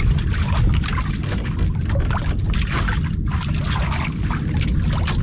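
Seawater lapping and splashing against the hull of a small outrigger fishing boat, coming in irregular rushing swells over a steady low rumble.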